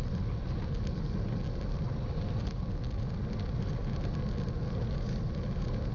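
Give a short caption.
Wind buffeting the microphone of a bike-mounted camera on a road bike riding at speed: a loud, steady, low rumble with the hiss of tyres on tarmac.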